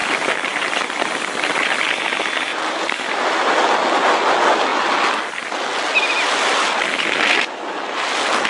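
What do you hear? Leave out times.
Wind buffeting a phone's microphone on a moving motorbike: a loud, crackling rush of noise that dips briefly a few times.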